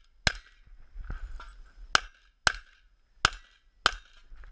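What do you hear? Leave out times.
Handgun fired in rapid pairs and short strings, dozens of shots with brief pauses between them, during a timed action-pistol stage. Bursts of low rumble come between some of the strings.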